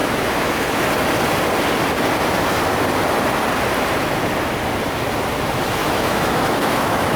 Xinwu Dist., Taoyuan City - the waves
Beach, Sound of the waves, High tide time, Zoom H2n MS+XY